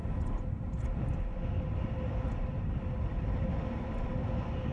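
Wind buffeting the camera microphone on a windsurf foil rig moving at speed, a heavy low rumble, with a steady faint hum running through it.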